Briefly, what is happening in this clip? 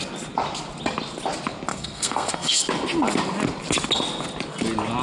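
Tennis balls struck by racquets and bouncing on a hard court during doubles play: a series of sharp hits.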